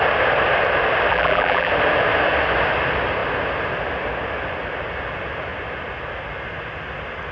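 Avro Vulcan's Rolls-Royce Olympus turbojets running on a ground engine test: a steady rushing jet noise that dies down gradually from about two and a half seconds in.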